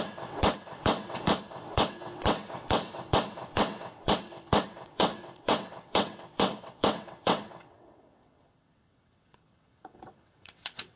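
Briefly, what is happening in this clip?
A Glock 17 Gen4 9 mm pistol.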